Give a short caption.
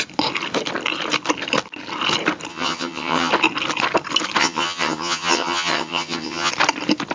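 Close-miked eating of rice and pork kimchi stew.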